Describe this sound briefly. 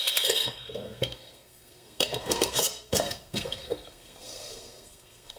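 Small glass mason jars clinking and rattling as their metal lids are put on and the jars, with melted butter inside, are shaken.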